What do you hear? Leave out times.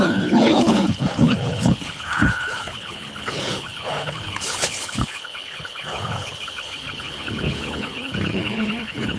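A wild animal calling again and again in short, low calls, over a steady high-pitched trill.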